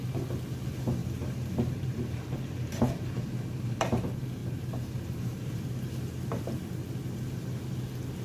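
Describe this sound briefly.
Corn kernels with onion and red bell pepper sizzling in a skillet while a wooden spoon stirs them, the spoon clicking and scraping against the pan at irregular moments. A steady low hum sits underneath.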